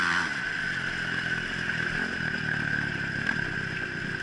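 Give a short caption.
Dirt bike engine running under way, its pitch rising and dropping in steps as the rider accelerates up through the gears and backs off, with two strong pulls.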